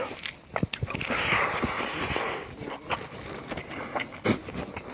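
Close-miked chewing and lip-smacking: a run of short wet clicks and smacks from a mouth eating rice and pork.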